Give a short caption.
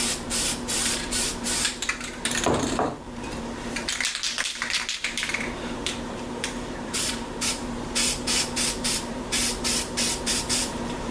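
Aerosol spray paint cans hissing in rapid short bursts, with a couple of brief pauses between runs.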